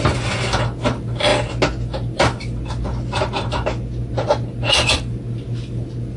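Small clicks and knocks of hands working on the machine's pump motors while brushes are replaced. The loudest is a sharp double knock about five seconds in, over a steady low hum.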